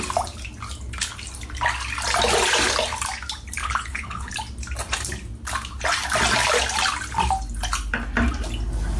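Water from a tap running into a bathroom sink, with irregular splashing as water is scooped onto the face: rinsing off after a shave.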